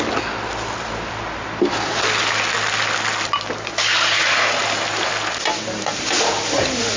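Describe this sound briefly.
Kitchen handling clicks.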